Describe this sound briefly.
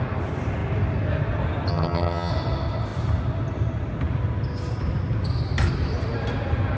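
Gym room ambience: a steady low hum under indistinct background voices.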